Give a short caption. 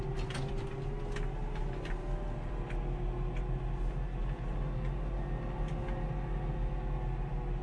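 Fendt tractor running steadily while driving along a gravel track, heard from inside the cab: a deep engine rumble with a whining tone that slowly rises and falls in pitch.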